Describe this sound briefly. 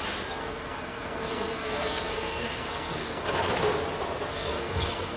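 Heavy machinery running steadily, with a constant whine under a noisy bed.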